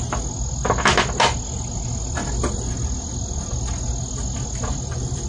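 Crickets trilling steadily, one unbroken high tone. About half a second in come two or three sharp light clicks of a bolt and washer being fitted by hand to a motorcycle fairing.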